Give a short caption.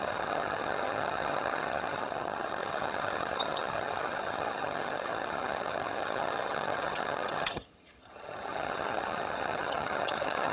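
Steady hiss of a small butane gas soldering torch, with a few faint ticks.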